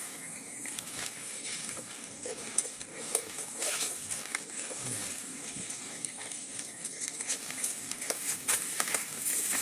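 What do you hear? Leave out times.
Scattered clicks and crinkling rustles of close handling work, with a plastic bottle crab trap being set into a burrow among dry grass.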